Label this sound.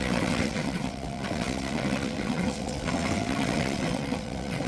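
level crossing alarm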